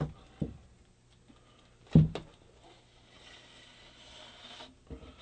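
Handling a clear plastic bat shipping tube with a wooden baseball bat inside: a few light knocks, a single louder thump about one and a half seconds in, then faint rubbing as the bat slides along the inside of the tube, and small clicks near the end.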